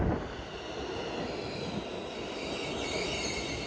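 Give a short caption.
R160 subway train entering the station: its horn sounds two blasts.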